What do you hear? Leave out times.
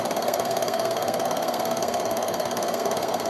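Home-movie film projector running: a steady mechanical clatter from the film-advance mechanism with a constant tone, unchanging throughout.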